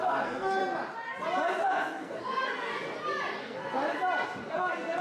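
Several voices talking and calling out over one another across a large hall: onlookers' chatter during a wrestling bout, with no single clear speaker.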